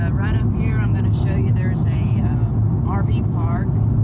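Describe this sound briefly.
Steady, low road and engine noise inside a Chevy Spark's cabin at highway speed, with voices talking over it at times.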